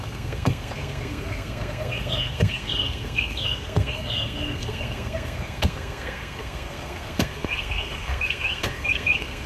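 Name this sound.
digging tool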